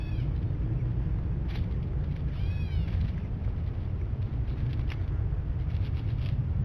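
Two short calls from a wild bird, about half a second and about two and a half seconds in, each a quick cluster of arched notes, followed by a few faint clicks. A steady low rumble runs underneath.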